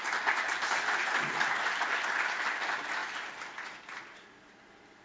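Audience applauding, dying away after about four seconds, followed by a single light knock near the end.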